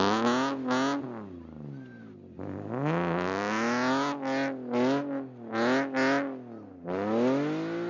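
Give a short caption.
Rally cars driven hard past at close range one after another, engines revving up and dropping sharply again and again through gear changes.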